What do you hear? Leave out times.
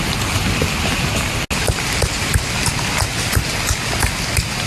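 A pestle pounding chilies in a coconut-shell bowl.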